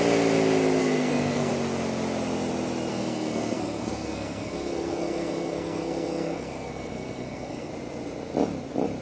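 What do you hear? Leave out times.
KTM 990 SMR V-twin motorcycle with a Leo Vince exhaust, heard from the rider's seat.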